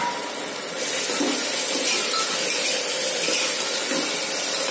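Onions, whole spices and freshly added chopped tomatoes sizzling in hot oil in a pressure cooker while a spoon stirs them; the sizzle steps up about a second in and then holds steady.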